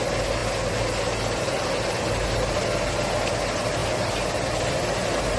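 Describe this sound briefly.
Steady hum of running insulating-glass line machinery: a low hum under a constant mid-pitched whir, with no change in level or pitch.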